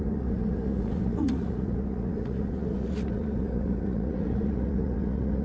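Steady low rumble and hum of an idling car, heard from inside the cabin, with a couple of short clicks.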